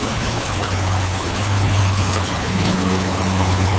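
Subaru Legacy Touring Wagon 2.5i's EJ25 flat-four engine idling steadily, its exhaust heard at the tailpipe as an even low hum.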